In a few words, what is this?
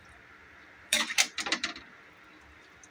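spoon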